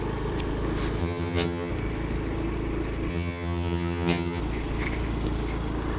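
Small motorbike engine running at a steady speed while riding, with a few short sharp clicks.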